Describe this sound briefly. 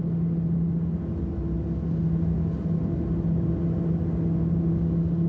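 Let L-410 Turbolet's twin turboprop engines and propellers at take-off power, heard from inside the cabin through the take-off run and lift-off. A loud steady drone with a strong low tone that barely changes in pitch.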